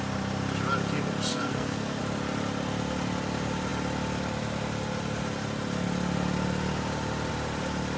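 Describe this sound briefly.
Golf cart engine running steadily under the load of a towed sprayer.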